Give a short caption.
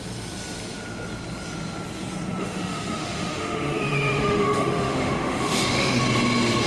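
Six-car Queensland Rail SMU 260 electric multiple unit pulling into the platform and slowing to a stop.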